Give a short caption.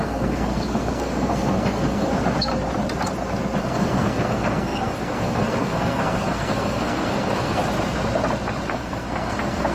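Caterpillar 312D2 excavator travelling on its steel crawler tracks: a continuous clanking rattle of track links over the running gear, with the diesel engine running underneath. Faint short high squeaks come now and then.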